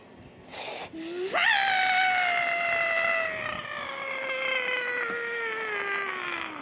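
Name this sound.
scream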